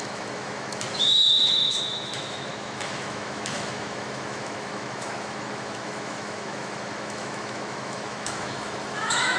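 Gym din with a referee's whistle blown once for about a second, followed by a few sharp thumps of a volleyball being bounced and served, and short rising squeaks near the end.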